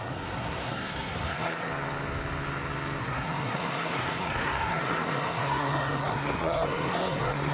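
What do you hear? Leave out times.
Homemade powered parachute's engine and propeller running steadily, growing louder as the craft flies in low.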